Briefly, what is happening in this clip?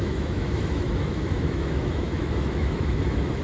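A long escalator running: a steady low rumble with a faint, steady high whine above it.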